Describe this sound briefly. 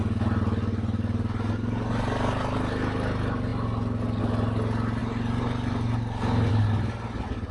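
ATV engine running steadily as the quad rolls slowly along a gravel drive.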